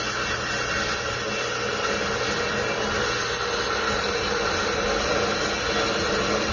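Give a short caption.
Miter saw with a 7¼-inch carbide-tooth metal-cutting blade cutting a miter through 2-inch square tubing with a quarter-inch wall.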